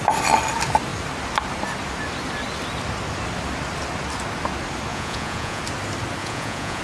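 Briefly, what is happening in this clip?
Knife chopping garlic on a round wooden chopping board.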